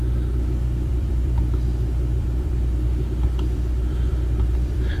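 Dishwasher running in the background, a steady low hum, with a few faint clicks over it.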